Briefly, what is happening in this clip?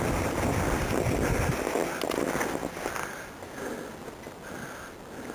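Rumbling, rubbing noise from a handheld camera's microphone as it follows a mountain bike over snow, with many sharp crackles.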